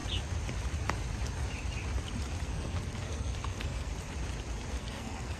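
Steady rain falling on a vegetable field, with single drops striking close by now and then over a low, even rumble.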